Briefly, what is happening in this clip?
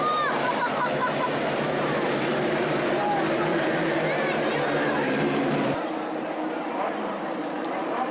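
A field of midget race cars running together on a dirt oval: many small engines revving and droning at once, their pitches wavering up and down as the cars circulate.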